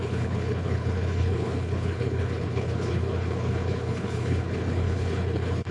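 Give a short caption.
Steady low hum of room background noise, unchanging throughout, with no distinct sounds on top.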